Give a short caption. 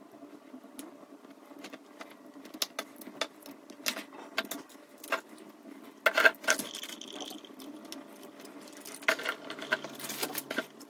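LEGO bricks clicking and rattling as small plastic pieces are handled and pressed together, in scattered sharp clicks.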